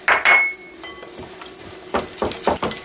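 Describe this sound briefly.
Wire whisk beating batter in a glass bowl.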